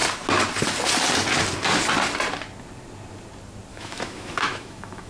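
Paper packaging rustling and crinkling as a present is unwrapped by hand, with a sharp snap about half a second in. Then quieter, scattered handling sounds.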